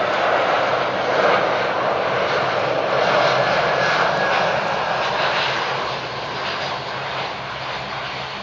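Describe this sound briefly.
Airbus A320 airliner's jet engines on approach to landing: a steady rushing noise with a thin whine.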